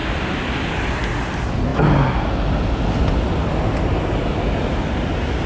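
Steady rushing noise with no rhythm or pitch, and a brief voice sound about one and a half seconds in.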